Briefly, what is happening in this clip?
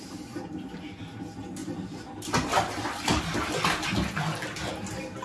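Pug puppy splashing through shallow bathwater.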